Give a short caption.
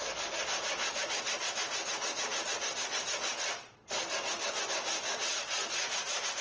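Sandpaper rubbing over a cedar strip hull by hand, in quick, even back-and-forth strokes.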